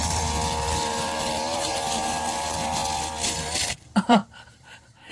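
Backpack brush cutter running at high revs with its trimmer-line head spinning through grass and weeds, its engine tone steady. It cuts off abruptly about three and a half seconds in.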